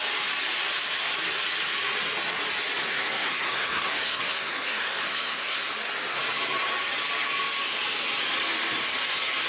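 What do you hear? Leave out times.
Märklin HO model locomotive running on the layout's track: a steady whirr and clatter of its electric motor, gears and wheels on the rails, with a faint steady whine.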